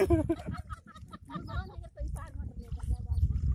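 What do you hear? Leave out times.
Voices of people talking in short bursts at intervals, over a steady low rumble.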